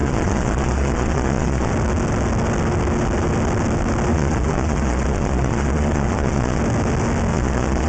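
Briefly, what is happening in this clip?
Snowmobile running at a steady trail speed: a loud, constant engine drone under a heavy rushing noise.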